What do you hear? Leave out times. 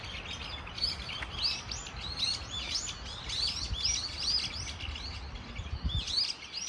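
A flock of small birds chirping in dense, overlapping runs of quick high calls, with short pauses between runs.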